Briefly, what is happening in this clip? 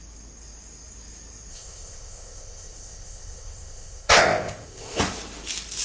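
Fabric rustling and creaking of a woven hammock as a person climbs in and settles, over a steady high chirring of night insects.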